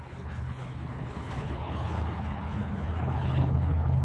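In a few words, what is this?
vehicle engine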